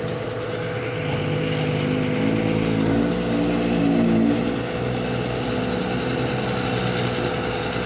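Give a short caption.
Heavy diesel engines running steadily, from a CAT 320D excavator and a six-wheel dump truck, with a steady high tone held over the engine note. The sound grows slowly louder.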